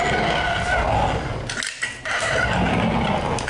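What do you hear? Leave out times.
A caulk gun squeezing out a long bead of adhesive onto a wall, the trigger pumped again and again.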